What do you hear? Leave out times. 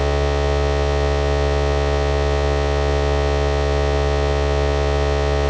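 A steady electrical hum: a low drone with a higher tone over it, unchanging in pitch and loudness.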